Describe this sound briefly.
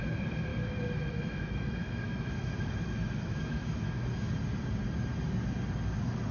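Seoul Subway Line 3 electric train running alongside the platform with a steady rumble.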